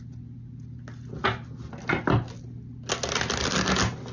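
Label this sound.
playing cards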